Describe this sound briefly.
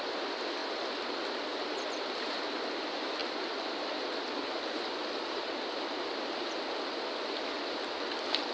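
Steady rushing of a fast-flowing river.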